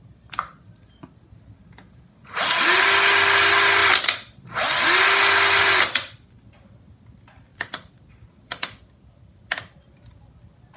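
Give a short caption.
Cordless drill motor run free in six short bursts, each spinning up, holding a steady whine and winding down.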